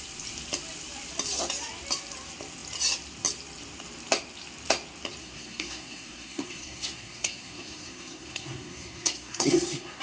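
Sliced onions sizzling in hot oil in an aluminium kadhai, stirred with a perforated metal ladle that scrapes and clinks against the pan at irregular intervals.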